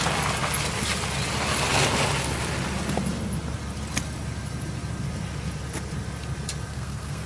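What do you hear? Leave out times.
A 2002 Ford F-150 pickup's 4.2-litre V6 gas engine running steadily.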